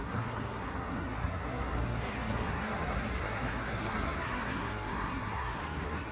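Road traffic noise: a steady rumble of passing vehicles, with one vehicle swelling louder through the middle and then fading.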